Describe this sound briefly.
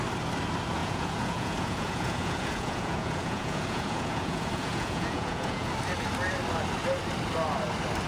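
Vintage farm tractor engines running slowly as the tractors drive past one after another, a steady low engine hum, with people's voices over it.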